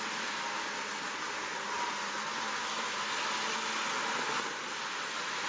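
Postwar Lionel 736 O-gauge steam locomotive and its ten-car train running on the track: a steady whir of the motor and wheels.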